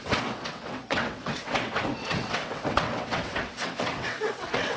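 People moshing inside an elevator car: a rapid jumble of thuds and bangs as bodies slam into each other and the car's walls, with shouting voices mixed in.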